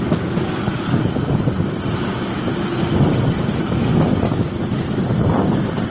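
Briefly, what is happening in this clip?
Diesel-hauled commuter train on the move, a steady rumble of engine and running gear.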